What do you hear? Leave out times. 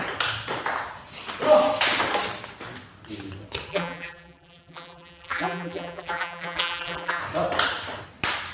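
Table tennis rallies: a ping-pong ball clicking off rubber paddles and bouncing on the table in quick exchanges, with short pauses between points.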